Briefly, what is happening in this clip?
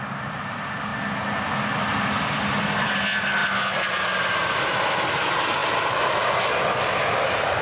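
Airbus A330-200 twin-engine jet taking off at full thrust and climbing away. The roar builds as it passes.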